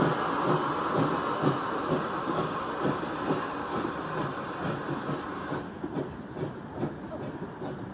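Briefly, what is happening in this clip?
Steam train pulling slowly out behind a GWR pannier tank engine.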